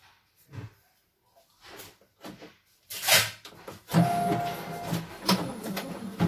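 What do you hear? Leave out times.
CNY E900 computerized embroidery machine starting up: a few clicks and a short beep.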